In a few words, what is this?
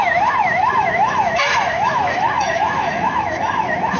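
siren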